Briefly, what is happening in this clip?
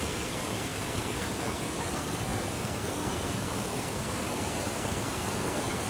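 Steady rushing of a waterfall and river water pouring over rocks into a pool.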